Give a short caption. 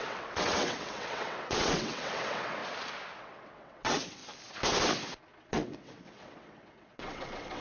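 Gunfire.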